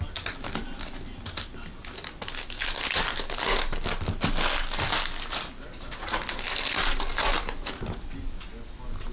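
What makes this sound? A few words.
card pack wrapper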